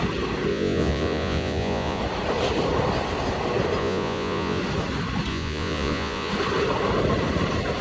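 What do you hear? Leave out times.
Steady rumble and clatter of two trains running side by side: a passenger train and a goods train of covered wagons, with wheels clicking over the rail joints. It is heard from the doorway of the moving passenger coach.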